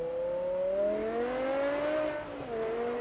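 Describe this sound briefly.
BMW M5 E60's S85 5.0-litre naturally aspirated V10 accelerating hard away, its exhaust note climbing steadily in pitch.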